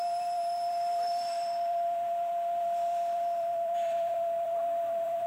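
Small milling machine running with a steady high whine, one strong tone that sinks very slightly in pitch.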